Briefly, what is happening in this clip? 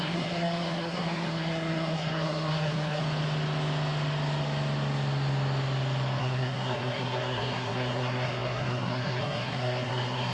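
Fire truck engine running steadily at a raised speed.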